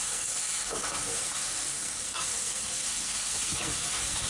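Tempeh searing in a frying pan: a steady sizzling hiss with a few sharp ticks.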